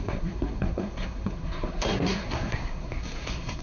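Small handling sounds of paper craft petals being glued with a hot glue gun on a cutting mat: light clicks, taps and paper rustles, with a louder cluster of clicks about halfway through, over a low steady hum.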